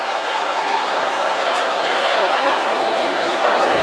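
Steady arena crowd noise, the blended voices of many spectators, heard on a basketball broadcast just after a foul is called.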